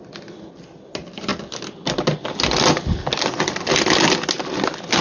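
Plastic grocery packaging crinkling and rustling as items are handled, starting about a second in and getting louder from about two seconds in.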